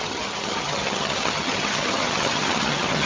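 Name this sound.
water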